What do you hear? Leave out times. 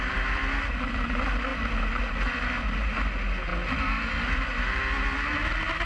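Open-wheel single-seater racing car's engine, heard from the cockpit, revving hard with its pitch climbing and dropping at each gear change.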